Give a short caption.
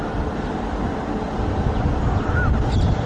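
Birds calling.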